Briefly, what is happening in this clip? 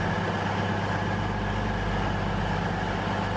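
Steady hum of an Avanti West Coast diesel train's underfloor engines idling while it stands at the platform.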